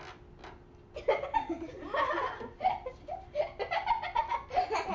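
Children laughing: a run of giggles and laughter that starts about half a second in and dies away near the end.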